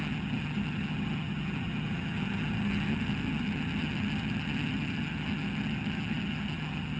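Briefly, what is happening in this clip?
Buell XB12S's air-cooled V-twin engine running steadily at cruising speed, with wind rush over the microphone.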